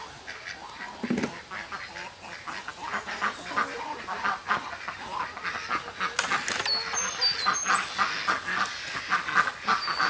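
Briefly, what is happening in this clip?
A flock of domestic ducks quacking almost without pause, many overlapping calls.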